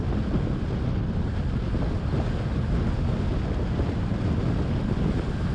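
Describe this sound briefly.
Steady wind rush on the microphone of a moving car, mixed with road and tyre noise, deepest in the low end and without let-up.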